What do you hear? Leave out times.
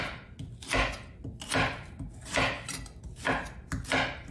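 Kitchen knife slicing a raw carrot on a bamboo cutting board: separate crisp knife strikes on the board, coming in runs of several cuts with short pauses between.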